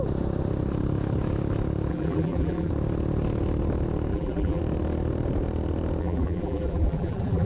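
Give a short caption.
Motorcycle engine running as the bike is ridden along a road.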